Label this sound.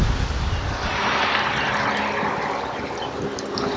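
airplane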